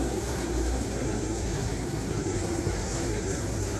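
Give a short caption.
Dirt late model race cars' V8 racing engines running flat out around a dirt oval. The engine noise is loud and steady, and its pitch wavers.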